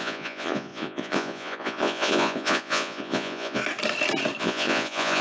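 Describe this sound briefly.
Small cardboard LEGO set box being handled and opened by hand: a busy run of sharp clicks, rustles and scrapes.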